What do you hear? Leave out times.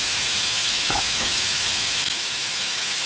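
Sliced steak, bell peppers and onions sizzling in a cast-iron skillet, with a steady high hiss, while a wooden spoon stirs them, giving occasional taps and scrapes against the pan.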